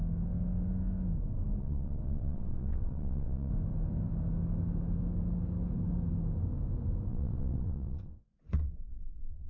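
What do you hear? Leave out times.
The 1.6-litre turbo four-cylinder of a Hyundai Tucson Hybrid, heard from inside the cabin under full-throttle acceleration. Its note climbs with the revs and drops at each upshift of the six-speed automatic.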